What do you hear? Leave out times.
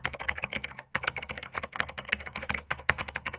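Computer keyboard typing.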